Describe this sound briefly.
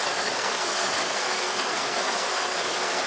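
Combine harvester running steadily: a dense, even mechanical clatter with a faint steady hum underneath.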